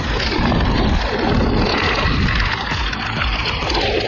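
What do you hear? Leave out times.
Riding noise from a hardtail mountain bike on a leaf-covered dirt trail: tyres running over dry leaf litter and roots.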